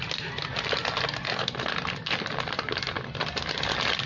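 Plastic crinkling and rustling as it is handled: a dense, continuous run of small crackles.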